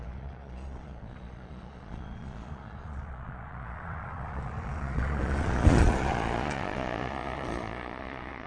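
Rolling rumble of a freight train's autorack cars fading quickly as the train pulls away, leaving a low steady rumble. About five and a half seconds in, a road vehicle passes close by, swelling up and fading away.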